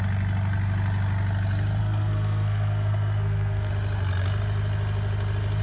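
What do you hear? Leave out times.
Komatsu D20 bulldozer's diesel engine running steadily as the dozer pushes fill soil.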